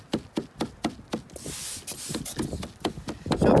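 Quick, repeated taps of a tined, wooden-handled felting tool jabbed into wet wool fleece laid over bubble wrap, a few strokes a second, to drive the fibres together. A short spray-bottle hiss comes about two seconds in.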